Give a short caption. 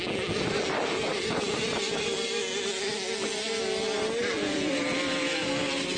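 Several Kreidler 50cc two-stroke moped engines racing at high revs, their notes wavering as the riders work the throttles.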